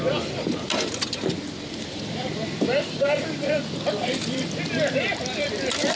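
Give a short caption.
Wet magnet-fishing rope hauled in hand over hand from a river, water dripping and splashing off it, with a few sharp knocks. A steady low hum runs underneath.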